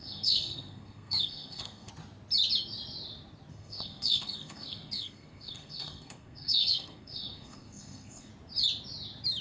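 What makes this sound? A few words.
bird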